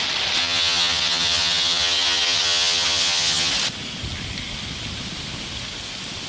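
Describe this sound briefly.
Chunks of tuna deep-frying in a large wok of sesame oil: a loud, steady sizzle.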